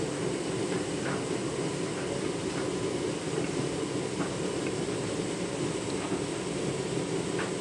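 Candy front-loading washing machine in its wash tumble: the drum turning with a steady churning of water and very thick suds, with a few faint ticks along the way.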